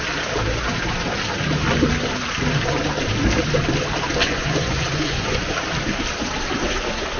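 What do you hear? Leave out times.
Water running steadily, a continuous splashing trickle.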